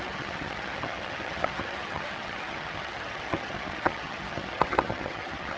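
Steady hiss of background noise with a few short, faint clicks, most of them in the second half.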